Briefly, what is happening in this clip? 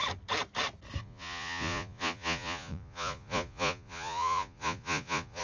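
Milwaukee Fuel cordless drill/driver running in short bursts, driving small stainless machine screws into speaker trim rings.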